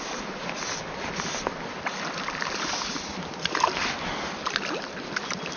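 Brook water running and splashing, with scattered clicks and knocks over the steady rush.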